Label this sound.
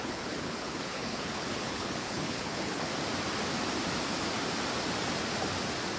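wind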